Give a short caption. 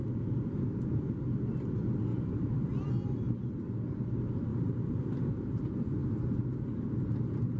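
Steady cabin noise of an Airbus A330-300 airliner on descent: engine and airflow roar, heaviest in the low range with a constant low hum.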